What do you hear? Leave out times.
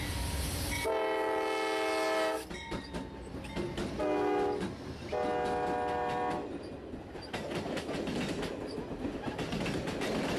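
Passenger train locomotive sounding its horn in four blasts.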